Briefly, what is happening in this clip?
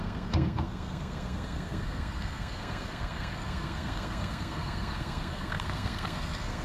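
Steady low rumble of background noise.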